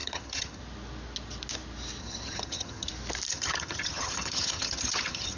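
Cellophane shrink wrap on a Blu-ray case being slit with a utility knife and then peeled, first with scattered sharp clicks and scratches, then crinkling that grows busier and louder from about three and a half seconds in.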